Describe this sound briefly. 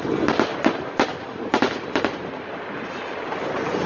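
Aerial fireworks display: sharp bangs and pops at irregular intervals, several in quick succession at the busiest moments.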